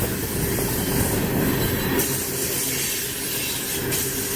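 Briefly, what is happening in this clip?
Coal cars of a freight train rolling steadily past: a continuous rumble of steel wheels on rail, with clacks as the wheels cross rail joints.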